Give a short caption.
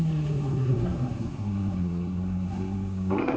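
Maserati GranTurismo V8 engine running.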